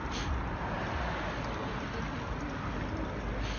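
Steady city street background noise: road traffic running in the distance, with no distinct event standing out.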